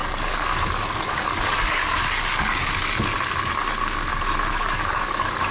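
Breaded white bass fillets frying in a pot of hot oil, a steady sizzle. A couple of faint taps come a little past the middle.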